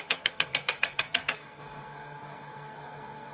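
Milled low-carbon steel part being handled among steel chips: a single sharp metallic click, then a quick run of about a dozen ringing clicks, about seven a second, stopping about one and a half seconds in. A steady low hum carries on underneath.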